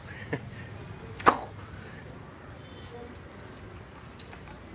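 Street puppy giving short, sharp barks: a faint yap about half a second in and a louder one about a second later.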